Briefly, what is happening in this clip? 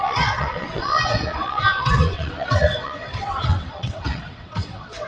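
Basketballs bouncing on a hardwood gym floor, repeated short thumps at an uneven pace, under children's and adults' chatter echoing in a large gym.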